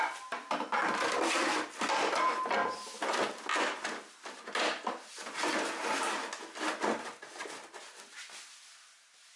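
Pottery wheel splash pan being handled and fitted around the wheel head: a run of irregular knocks, clatters and scrapes that die away near the end.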